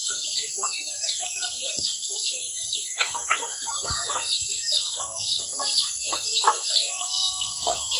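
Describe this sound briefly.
Chickens clucking, with many short high chirps repeating rapidly throughout, over a steady high hiss.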